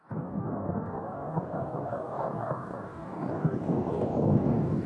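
A steady, low rumbling noise, such as thunder and rain, cutting in abruptly just after the start and swelling louder about three seconds in.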